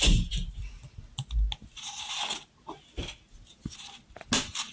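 Sketchbook paper being handled: scattered sharp taps and clicks with a short paper rustle about two seconds in, the loudest taps near the start and near the end.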